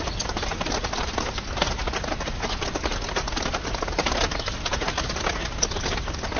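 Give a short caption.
Rainwater dripping and pattering on leaves after rain: a dense, irregular run of small ticks.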